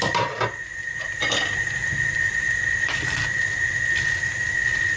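A metal fork clinking against a stainless steel frying pan while tossing rice noodles, in three short bouts of clinks: one near the start, one about one and a half seconds in, and one about three seconds in.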